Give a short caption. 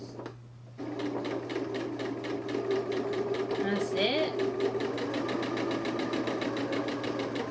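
Janome electric sewing machine stitching fabric at a fast, steady rate.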